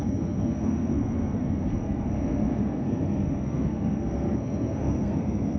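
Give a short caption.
Steady running noise of a moving train heard from inside the passenger carriage: an even rumble of wheels on track, with a thin high tone held steady above it.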